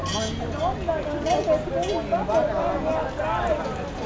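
Several people talking at once in the background, their voices overlapping, with a few brief clicks about a third of a second in.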